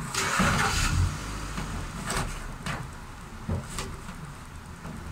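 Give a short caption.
Hand-held caulking gun pressing out adhesive, with a few scattered clicks and knocks from the trigger and plunger over a steady low rumble.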